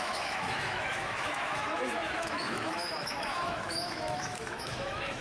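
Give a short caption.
Basketball dribbled on a hardwood gym floor during live play, with a steady murmur of spectators' voices, all echoing in the gymnasium.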